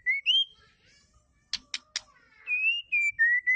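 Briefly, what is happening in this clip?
Female white-rumped shama calling.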